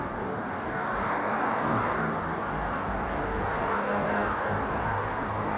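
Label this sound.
traffic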